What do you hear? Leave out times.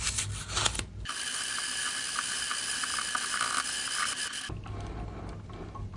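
Metal lathe slowly turning a doorbell's electromagnet coil while its old wire is unwound and the paper layer beneath is peeled off.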